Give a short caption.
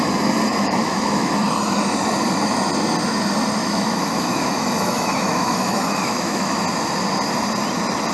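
Canister gas camp stove burning at full flame with a steady roar, heating a kettle of water.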